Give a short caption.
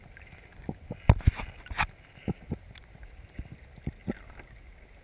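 Underwater sound beneath a small sailboat's hull: a low water murmur with scattered sharp knocks and clicks.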